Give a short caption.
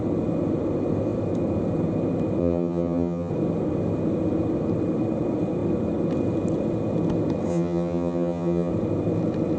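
Steady low mechanical rumble and hum.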